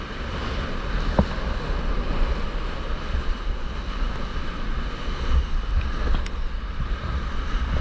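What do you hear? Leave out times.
Whitewater rapids of the Snake River at high flow, heard from a kayak in the waves, with splashing and wind buffeting the microphone.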